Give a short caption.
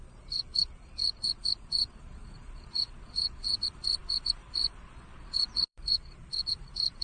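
Field cricket chirping.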